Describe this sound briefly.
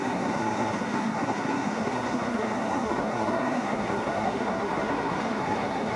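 Steady cockpit noise of an F-16 on its takeoff roll and climb-out, heard from inside the closed canopy: the jet engine running at high power under a dense rushing hiss.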